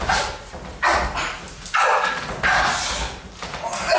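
Thuds and short cries from two people grappling, coming roughly once a second over a low steady rumble.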